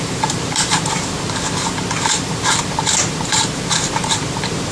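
Light, irregular metal clicks and scrapes as the shutter retainer ring of a Kodak Retina camera is turned into place by hand, the sharpest click about half a second in.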